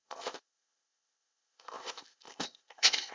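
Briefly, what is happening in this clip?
Trading cards and card boxes being handled with scattered short taps and slides.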